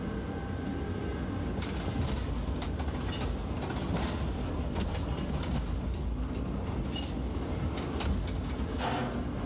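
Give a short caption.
Ship-to-shore container crane heard from the operator's cab as the trolley runs out over the ship and the hoist lowers the spreader down into the hatch.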